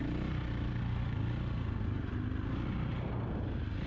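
A 2004 KTM 450 EXC's four-stroke single-cylinder engine running steadily under throttle as the dirt bike is ridden on a motocross track.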